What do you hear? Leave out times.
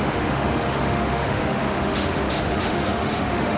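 Steady low rumble and hiss of background noise.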